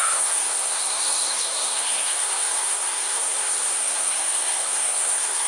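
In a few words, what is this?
insects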